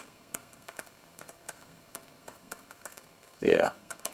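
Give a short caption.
Typing on a computer keyboard: a run of light, irregular key clicks as a terminal command is typed out.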